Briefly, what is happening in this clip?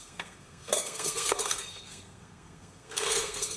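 A bicycle chain rattling over a derailleur's pulleys, with a small tin cup hanging on the chain clinking against it.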